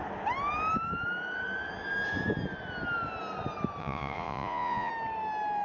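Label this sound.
fire engine siren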